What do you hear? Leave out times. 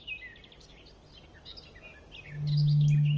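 Birdsong.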